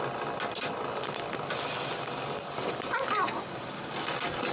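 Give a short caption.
Plastic light-up fidget spinners whirring as they spin flat on a wooden tabletop, a steady buzzing hum, with scattered clicks and knocks as they are flicked and touched against the table.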